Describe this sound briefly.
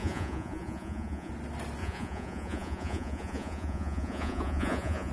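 A small tracked excavator's diesel engine runs steadily under load as it digs and lifts brick rubble. Now and then chunks of rubble knock and clatter.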